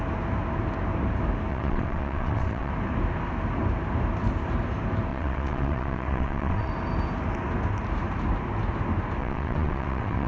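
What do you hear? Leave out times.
Alstom Citadis Dualis tram-train running between stops: a steady rumble of wheels on rail with a few faint steady tones over it.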